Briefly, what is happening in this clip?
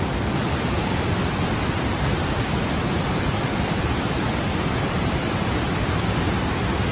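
Steady rushing of a wide, multi-tiered waterfall cascading over rock ledges into white-water rapids.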